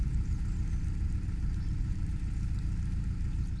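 Narrowboat engine running steadily under way at cruising speed, a constant low rumble.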